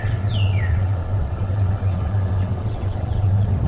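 A small bird calling with short downward-sliding notes, two in the first second, over a steady low rumble.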